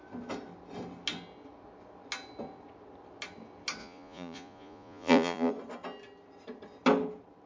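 Metal tools clinking and knocking against the sheet-metal back of a wood stove as its blower motor is worked loose: a string of separate sharp clicks, with two louder knocks in the second half.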